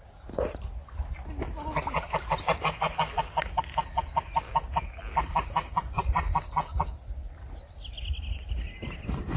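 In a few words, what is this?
goose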